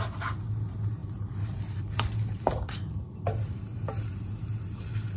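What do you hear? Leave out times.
Egg sizzling softly in a nonstick frying pan while a plastic spatula scrapes and taps against the pan as the omelette is folded, about a dozen short scrapes and clicks scattered through. A steady low hum runs underneath.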